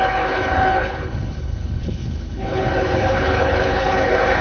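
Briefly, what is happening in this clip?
Norfolk Southern locomotive air horn sounding a chord in the grade-crossing pattern.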